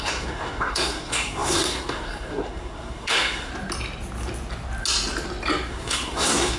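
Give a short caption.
Close-up wet mouth sounds of eating a whole spicy braised octopus by hand: sucking and slurping on the tentacles and chewing, with irregular wet smacks and clicks.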